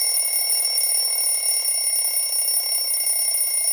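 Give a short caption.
Alarm clock ringing steadily and continuously, starting abruptly just after a brief falling tone.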